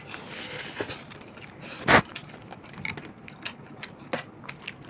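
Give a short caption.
Close-miked eating of chicken biryani: chewing, rice being scooped, and a spoon scraping the plate, in a steady stream of small clicks and scrapes.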